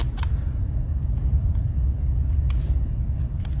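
A steady low rumble, with a few faint small clicks as a fingernail works the tweezers out of the slot in a Swiss Army knife's plastic scale, the last near the end as they come free.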